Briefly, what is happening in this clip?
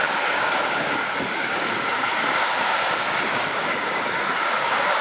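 Container freight train passing close by.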